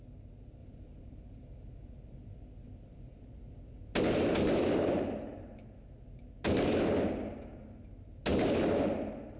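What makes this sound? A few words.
rifle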